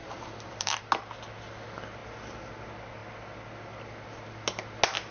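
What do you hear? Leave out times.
Paper towel damp with alcohol rubbing over the inside surface of a Technics 1200 turntable's chassis, with a few sharp clicks and knocks from handling. A steady low hum runs underneath.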